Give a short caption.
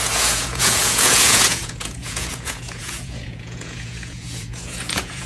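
Unboxing packaging handled by hand.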